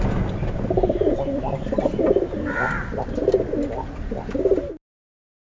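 Domestic pigeons cooing: a run of low, throaty coos, with a few faint clicks among them. The sound cuts off abruptly about five seconds in.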